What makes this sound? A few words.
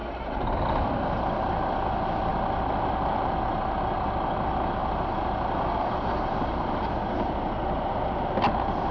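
diesel engine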